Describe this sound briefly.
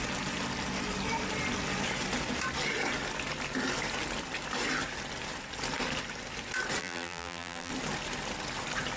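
Chicken and potato biryani masala sizzling in a large aluminium pot while a metal ladle stirs it, scraping and clinking against the pot a few times.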